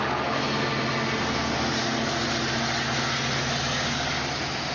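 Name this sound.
train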